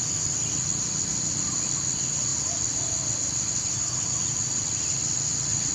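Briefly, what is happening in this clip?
Steady high-pitched insect chorus trilling without a break.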